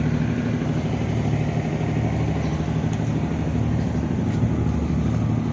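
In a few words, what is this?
boat engine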